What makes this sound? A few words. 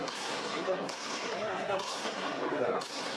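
airsoft pistol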